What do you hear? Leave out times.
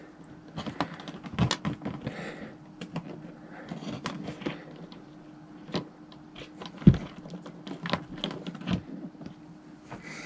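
Hands handling wiring and plastic parts inside an opened ceiling light fixture.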